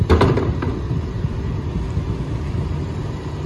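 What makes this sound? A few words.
garbage truck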